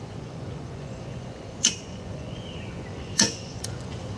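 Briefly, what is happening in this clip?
3D-printed carbon-fibre PETG scarf joint cracking as it is twisted to failure with a torque wrench.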